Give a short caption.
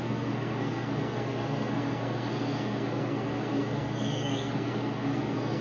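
Steady low hum with room noise and a few faint clicks.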